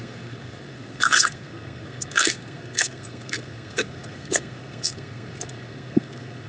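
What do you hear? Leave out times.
Plastic ladle and funnel clacking and scraping against an enamel pot and a glass jar as hot lard is ladled into the jar.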